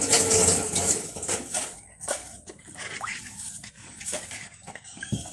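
Broth simmering in a pan of noodle soup, bubbling and popping, with a denser hiss of bubbling in the first second and a half and scattered pops after.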